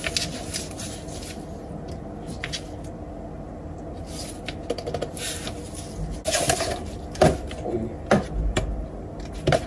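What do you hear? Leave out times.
Irregular clicks and taps of keys pressed on an iPad Pro's fabric Smart Keyboard Folio and of an Apple Pencil tapping the glass screen.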